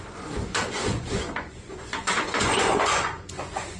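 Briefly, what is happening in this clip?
Packing paper and a cardboard box rustling and crinkling as a lock set is unpacked, with light clacks of parts being handled and set down.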